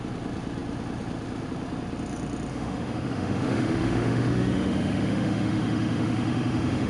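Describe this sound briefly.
MAN NL223 city bus's six-cylinder diesel engine running while the bus stands.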